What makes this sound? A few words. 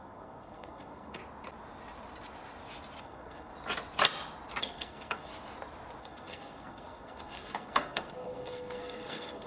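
car parts handling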